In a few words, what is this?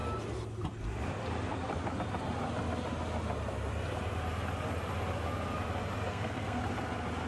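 heavy machinery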